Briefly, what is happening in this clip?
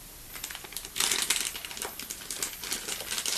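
Plastic sweets bag crinkling and rustling as it is handled and opened.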